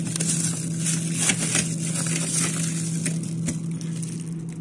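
Frozen food in plastic bags crinkling and rustling as it is shifted about and pulled out of a packed freezer compartment, over a steady low hum.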